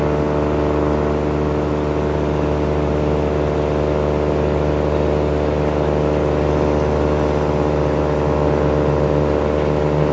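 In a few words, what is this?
engine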